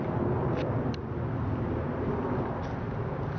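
Twin-engine jet airliner flying overhead: a steady low rumble, with a few light clicks over it.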